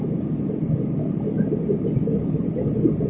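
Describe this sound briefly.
Steady cabin rumble of a jet airliner in flight, the engine and airflow noise heard from a window seat, with a few faint clicks.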